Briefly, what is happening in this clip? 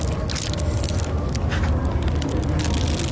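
Irregular crinkling and crackling of a plastic bag and cup holding an iced drink, handled close to the microphone.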